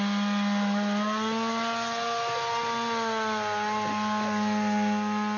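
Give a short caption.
Gas chainsaw running at full throttle while cutting into a tree trunk. The engine's pitch dips briefly a few times as the chain bites under load.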